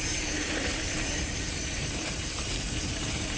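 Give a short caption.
Cross-country mountain bike ridden fast down a rough forest trail: continuous rattling and rumbling of the bike and tyres over roots and rocks, with a steady low hum underneath.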